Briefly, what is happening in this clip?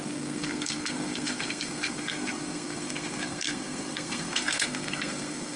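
A cat crunching dry kibble from a plastic bowl.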